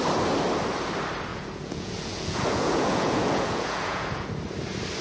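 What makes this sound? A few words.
waves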